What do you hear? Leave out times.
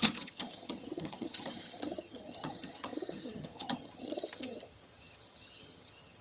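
Domestic pigeons in a loft.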